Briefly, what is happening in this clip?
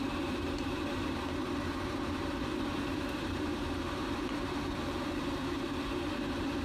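Steady rushing noise of a pan of water and chicken pieces at a rolling boil on the stove, with a few faint clicks of the metal spoon skimming off the scum.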